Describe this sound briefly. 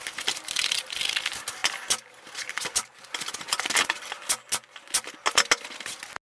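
Scissors cutting and the rustle of a black motorcycle seat cover being handled.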